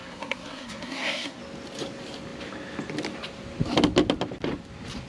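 Light knocks and clatter of a metal window screen frame and a roll of screen mesh being handled and shifted on a folding table, with a quick run of clicks about three and a half seconds in.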